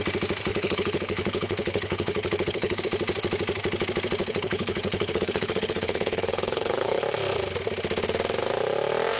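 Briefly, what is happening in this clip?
Yamaha YFZ450's single-cylinder four-stroke engine, freshly installed, running through an NMotion full aftermarket exhaust system. It idles steadily for about half the time.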